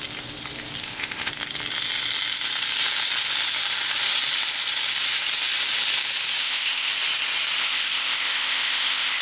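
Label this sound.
frying pan sizzle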